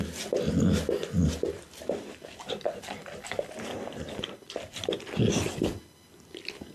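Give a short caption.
Pit bull licking up and chewing scraps of raw boar meat close to a microphone.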